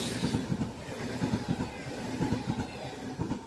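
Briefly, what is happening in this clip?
High-speed electric trains (Trenitalia and Italo) passing through a station at speed.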